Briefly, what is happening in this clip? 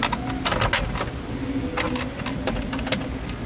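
Scattered faint clicks and taps of hard plastic as hands handle and fit together the parts of a 2011 Dodge Grand Caravan's heater control unit.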